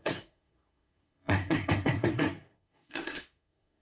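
Hard knocks: two single strikes, then a quick run of about seven, then two more near the end.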